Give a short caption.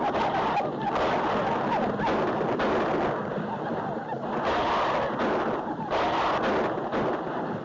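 Loud, dense din of a mounted battle: many horses galloping, with gunfire and yelling riders.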